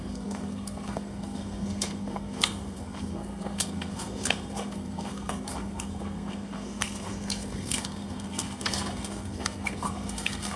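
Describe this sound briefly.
Two people eating chicken curry, rice and puri with their hands: chewing and wet mouth clicks, many short clicks scattered throughout, over a steady low hum.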